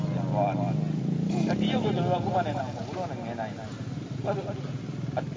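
A man's voice speaking continuously into a microphone and carried over horn loudspeakers.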